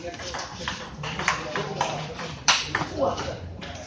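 Table tennis rally: a celluloid ball clicking off paddles and the table in a quick, even series of sharp ticks. The loudest strike comes about two and a half seconds in as the point ends, followed by people's voices.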